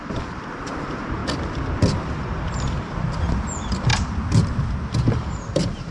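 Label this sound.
footsteps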